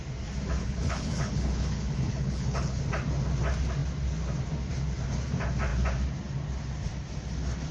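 Passenger train running at speed, heard from inside the carriage: a steady low rumble with scattered clicks and knocks, including a quick run of three about five and a half seconds in.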